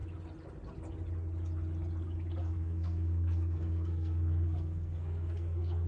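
Boat motor running steadily at low speed, a constant low hum, with faint water lapping and small ticks over it.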